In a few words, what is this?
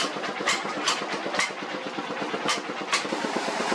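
forging hammer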